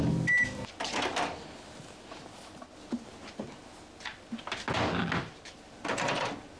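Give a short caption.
Microwave oven door shut and the oven set going: several clunks and clicks.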